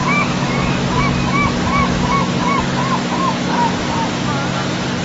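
A gull calling a rapid series of about a dozen short, arched yelping notes, roughly three a second, that trail off about three and a half seconds in. A steady low hum runs underneath.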